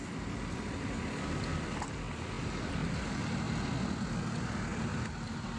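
A concrete mixer truck's diesel engine running steadily, a low continuous drone.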